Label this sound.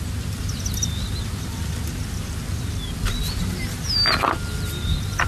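stones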